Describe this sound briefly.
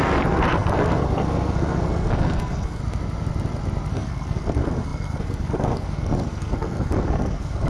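Motorcycle engines running at low road speed.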